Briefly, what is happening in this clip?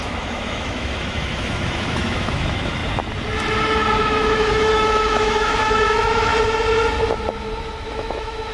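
SA134 diesel railcar running past with a low rumble.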